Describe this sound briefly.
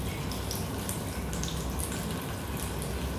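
Raindrops dripping into a basement: many small, irregular drips over a steady low rumble.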